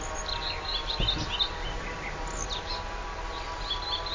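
Small birds chirping and singing, with many short calls overlapping throughout, over a faint steady hum and low rumble of outdoor background noise.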